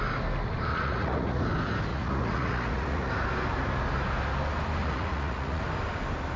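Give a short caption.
Steady low rumble of a car's engine and tyres as it drives slowly up the loading ramp onto a ferry.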